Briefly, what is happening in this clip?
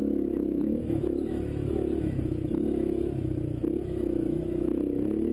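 Honda dirt bike's engine running under throttle on a rough trail.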